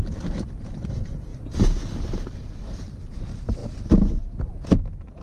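Camera microphone rubbing and bumping against a leather seat, with a few sharp thumps over a steady low rumble.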